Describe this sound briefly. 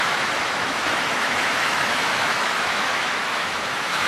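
Small waves washing on the shore.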